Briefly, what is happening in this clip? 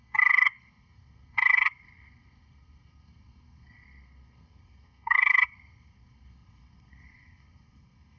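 Gray tree frog calling.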